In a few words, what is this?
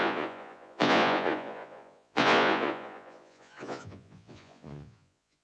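gun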